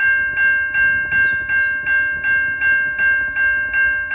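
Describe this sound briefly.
A freight locomotive's Nathan K5HL five-chime air horn sounding three long blasts for a level crossing.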